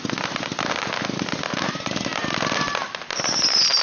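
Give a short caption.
Dominator Rip Rock and Roll fireworks cake firing a rapid barrage of shots and crackling bursts.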